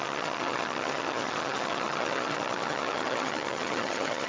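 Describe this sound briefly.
2000 Isuzu Trooper's 3.5-litre V6 being started.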